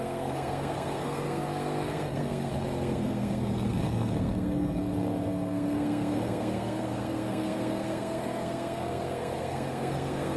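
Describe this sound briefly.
Small-block V8 of a supermodified race car at racing speed, heard on board.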